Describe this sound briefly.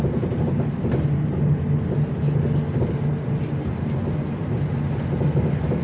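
City bus under way, heard from inside the cabin: a steady engine drone with road noise.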